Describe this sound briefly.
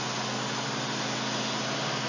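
A steady low hum with an even rushing noise over it, unchanging in level.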